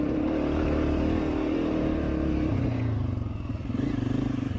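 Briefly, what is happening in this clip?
Dirt bike engine running under changing throttle while riding a rough trail.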